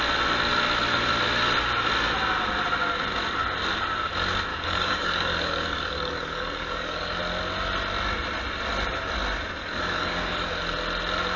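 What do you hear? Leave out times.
Go-kart engine heard from on board, its pitch rising and falling several times as the throttle is opened and closed, over a steady hiss.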